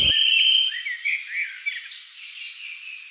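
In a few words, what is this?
insect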